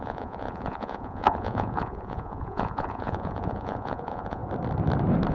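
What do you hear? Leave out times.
Wind rushing over the microphone of a camera riding on a moving mountain bike, with tyre rumble and small rattles from the bike over the road.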